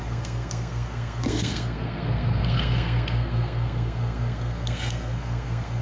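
Oil can and connecting rod handled on a workbench: a couple of light clicks, a knock about one and a half seconds in, and softer handling noises, over a steady low hum.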